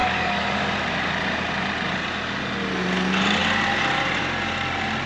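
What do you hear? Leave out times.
KIOTI CK3510 SE compact tractor's diesel engine running steadily while the tractor drives and carries a log in its front-loader root grapple.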